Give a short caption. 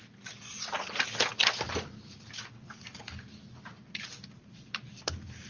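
A paper worksheet rustling and sliding on a desk as it is handled and repositioned.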